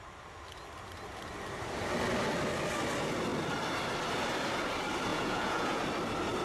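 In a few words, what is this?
freight train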